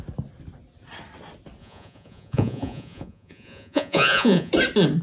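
A woman coughing: one cough about halfway through, then three louder coughs in quick succession near the end.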